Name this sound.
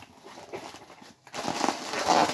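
packaging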